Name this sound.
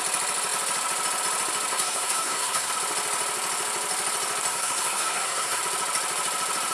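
minibike engine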